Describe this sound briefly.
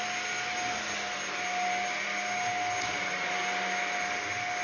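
Shark Apex DuoClean stick vacuum with Zero-M brushroll running while it is pushed over a woven area rug: a steady motor whine over the rush of suction, at an even level.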